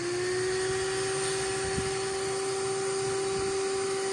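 Shop vac motor running steadily with its hose inlet sealed off by a vacuum gauge, a constant whine with a clear tone over the airflow noise as the vacuum pulls against the closed end. The gauge reads almost 50 inches of water lift.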